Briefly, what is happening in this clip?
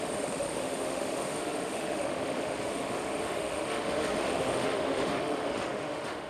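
A railcar's horn sounds as it approaches, its tone falling slightly.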